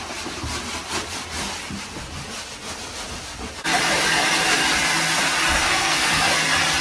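Hands rubbing and scrubbing a wet Alaskan malamute's thick coat in a bathtub, a quiet rubbing sound. About three and a half seconds in, a hand-held shower head comes on abruptly and sprays water over the dog in a steady hiss.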